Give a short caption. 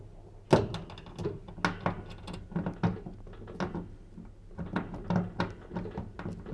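Hand screwdriver turning screws into a dishwasher's metal side to fix a new rail support wheel: irregular sharp metallic clicks and knocks.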